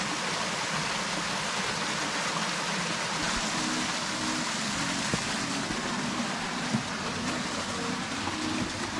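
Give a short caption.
Creek water rushing steadily, an even hiss-like wash without pauses.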